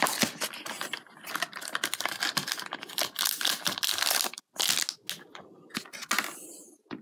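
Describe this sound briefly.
Plastic blister pack of Pokémon cards being pried and torn open by hand: stiff clear plastic crackling and crinkling against the cardboard backing, with tearing card, in irregular bursts.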